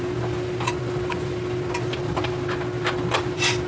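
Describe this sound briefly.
A few light clicks and taps from flange nuts being handled and started by hand onto the brake booster's mounting studs behind the dashboard, over a steady hum.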